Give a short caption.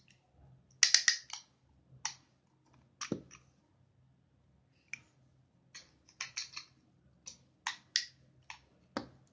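A small plastic spinning top being handled and wound up for a spin: a string of irregular light plastic clicks and taps, with a couple of duller knocks.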